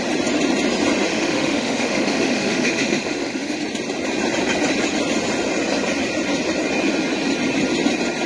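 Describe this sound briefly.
Freight train cars rolling past at close range, a continuous rumble and rattle of steel wheels on rail, with a thin steady high tone running above it.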